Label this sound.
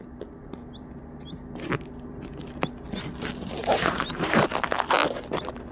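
quail chick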